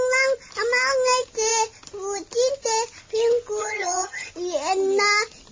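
A young boy singing in a high voice, a string of short held notes with brief breaks between them.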